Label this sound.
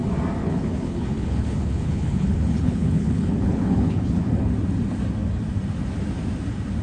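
traffic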